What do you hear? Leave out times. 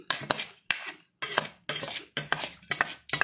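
A metal spoon clinks and scrapes against a steel bowl, mixed with crunchy chewing close to the microphone. It comes as a string of sharp clicks and short crunches.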